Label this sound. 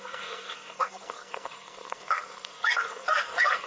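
dog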